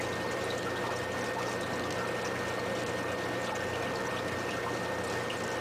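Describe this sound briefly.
Aquarium water trickling and bubbling steadily from the tank's filter and aeration, with a faint steady hum underneath.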